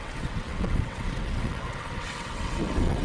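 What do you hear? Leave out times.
Wind buffeting the microphone of an action camera carried on a moving bicycle, with rumbling road and tyre noise.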